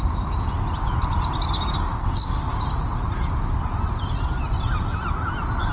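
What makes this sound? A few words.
bird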